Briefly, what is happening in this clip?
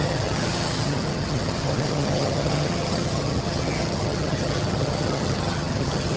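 Wind buffeting the microphone and water rushing along the hull of a motor yacht under way, over a steady low rumble.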